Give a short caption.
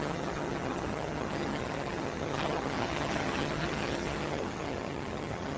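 Sea waves breaking and washing up a pebble beach.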